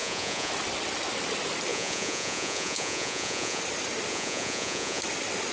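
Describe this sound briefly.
Steady rush of a rocky mountain stream, with a few sharp clicks scattered through.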